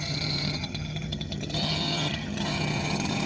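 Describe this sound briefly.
The 30cc Moki engine of a 2 m RC plane running at low throttle while the plane taxis on grass. Its revs dip and pick back up several times, and it grows louder as the plane comes close.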